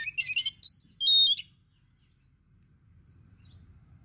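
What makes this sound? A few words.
magpie-robin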